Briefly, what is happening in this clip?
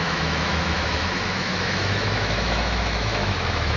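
Diesel pickup engines running hard under heavy load, straining to drag a stuck pickup out of deep mud on a tow strap.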